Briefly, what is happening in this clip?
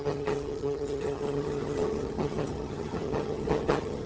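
Odakyu 8000 series train running on motor car DeHa 8116, with the whine of its IGBT-VVVF traction equipment held at one steady pitch that creeps slightly upward. Over a low rumble.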